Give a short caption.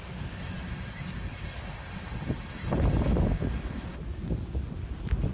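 Wind buffeting the microphone.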